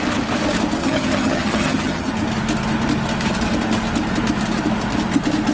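An engine running steadily at idle, with a continuous hum and many small clicks and clatters over it.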